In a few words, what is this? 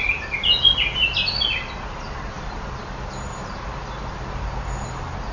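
songbird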